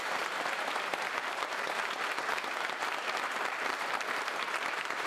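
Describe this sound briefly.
Audience applauding: loud, dense, steady clapping from a full room.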